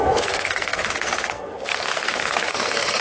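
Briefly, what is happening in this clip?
A gouge cutting into a large wood blank spinning on a lathe.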